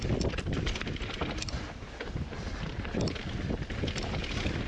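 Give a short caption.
Mountain bike riding fast down a dirt trail, with wind rushing over the action-camera microphone and frequent clicks and knocks from the bike over rough ground.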